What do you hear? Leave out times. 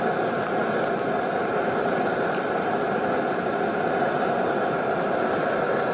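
Camp stove burner running with a steady, loud hiss under a steel pot of heating water. A metal spoon clinks against the pot a couple of times.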